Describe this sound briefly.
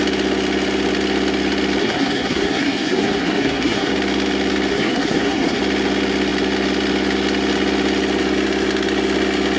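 OMC 3.0-litre four-cylinder sterndrive engine running out of the water.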